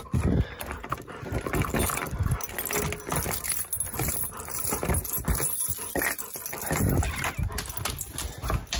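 Keys and a metal door knob rattling and clicking as a door lock is worked and the door pushed open, with irregular knocks and a dog's noises close by.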